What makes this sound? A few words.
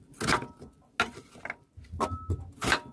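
knife chopping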